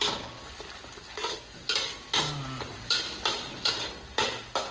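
Spatula scraping and knocking against a wok while stirring a ginger-garlic and onion paste sautéing in oil: about ten sharp, irregular strikes over a low sizzle.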